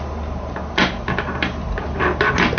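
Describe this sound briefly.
Small K'nex plastic rods and connectors being handled and pushed together, giving a scatter of faint clicks and light rattles.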